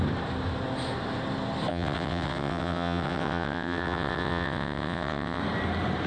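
International garbage truck with a Labrie Automizer side-loader arm: the diesel engine runs and a sharp metal clunk comes about two seconds in as the arm sets the emptied cart down and retracts. After that a whine rises in pitch and then holds steady as the truck pulls away down the alley.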